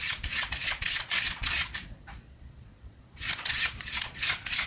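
A deck of tarot cards being shuffled by hand: a quick run of crisp card flicks, several a second, that stops for about a second midway and then starts again.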